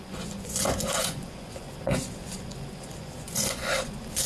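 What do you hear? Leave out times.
Kitchen knife chopping chilli and coriander on a wooden cutting board.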